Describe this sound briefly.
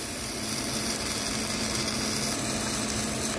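Pneumatic needle scaler hammering on a fresh weld bead on a steel pin spacer, knocking the slag off the weld. It runs continuously, and its sound shifts abruptly a few times.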